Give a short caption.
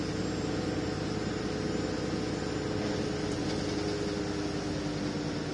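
Cabin sound of an Alexander Dennis Enviro 300 single-deck bus on the move: a steady engine drone under road and tyre noise.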